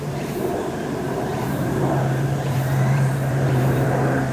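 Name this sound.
vehicle engine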